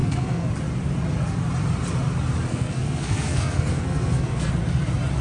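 Busy street-food stall ambience: a steady low rumble throughout, with a few light clicks and clinks and a short hiss a little past the middle.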